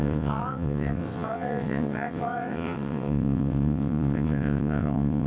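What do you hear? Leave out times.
Steady low rumble of vehicle engines running nearby.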